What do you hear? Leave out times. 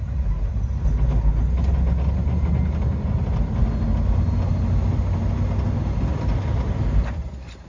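The 1954 Dodge M37 military truck's flathead straight-six engine running as the truck drives off.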